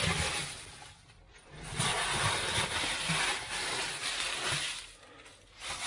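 Dry fallen leaves rustling and crackling as they are grabbed by hand and scooped off a vehicle's plastic floor, in three spells with short pauses between.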